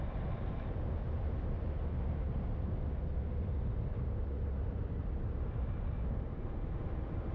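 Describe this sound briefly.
A car driving along a paved road: a steady engine hum over a low rumble of tyre and road noise.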